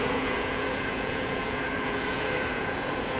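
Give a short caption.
Boeing 737-800's CFM56 jet engines at takeoff thrust during the takeoff roll.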